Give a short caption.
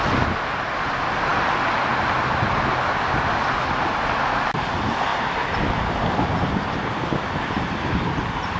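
Steady hiss of freeway traffic passing below, with wind gusting on the microphone.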